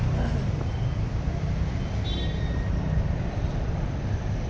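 Street traffic noise: a steady low rumble of motor vehicles on the road.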